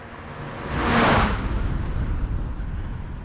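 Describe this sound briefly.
A car passing at speed.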